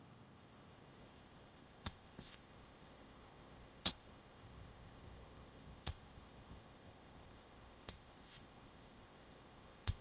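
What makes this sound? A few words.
magnet balls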